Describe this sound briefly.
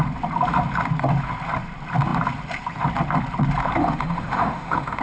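Water rushing and splashing along the hull of a six-person outrigger canoe under paddle, close to the microphone, with irregular louder splashes.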